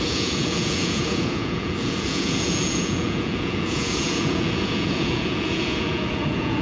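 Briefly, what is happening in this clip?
Seoul Subway Line 7 train coming into the station through the tunnel: a steady rumble that builds up.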